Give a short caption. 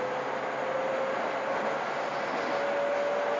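Chichibu Railway 6000-series electric train running, heard from inside the passenger car: a steady rumble of wheels on rail.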